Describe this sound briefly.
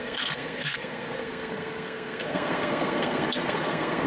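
Electric arc welding on steel.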